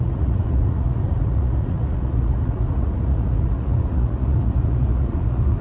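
Steady low rumble of a car heard from inside the cabin, the engine and road noise of the car running.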